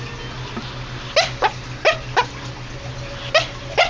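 Dog yipping in its sleep while dreaming: three pairs of short, high yips, each sliding down in pitch.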